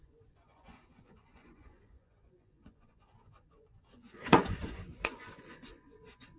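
Pencil scratching faintly on paper. About four and a half seconds in there is a sudden knock, then the pencil's rubber eraser is rubbed hard against the paper.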